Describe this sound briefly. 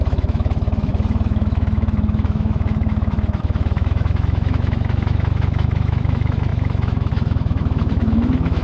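Minneapolis Moline tractor engine running steadily at low revs as it drives its sickle bar mower into the pasture grass.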